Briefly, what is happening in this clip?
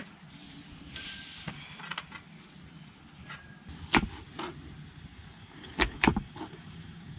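Crickets and other insects chirring steadily.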